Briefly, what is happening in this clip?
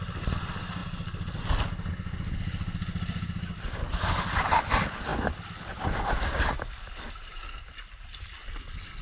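Small outrigger boat's engine running steadily, with water splashing at the microphone and voices calling out several times.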